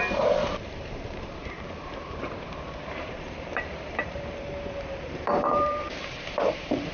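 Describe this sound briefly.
A wooden spoon stirring food in a metal frying pan, knocking and scraping against the pan many times, while the food sizzles.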